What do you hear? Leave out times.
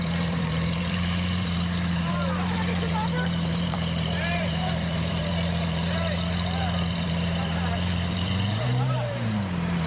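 Lamborghini Aventador V12 with an IPE aftermarket exhaust, loud.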